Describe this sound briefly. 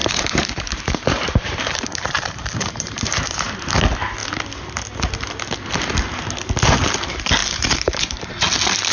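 Clear plastic shrink-wrap being torn and peeled off a DVD case, crinkling and crackling steadily.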